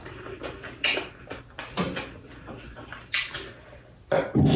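A few faint mouth clicks and smacks, then a louder crunch of a bite into a piece of raw cucumber near the end.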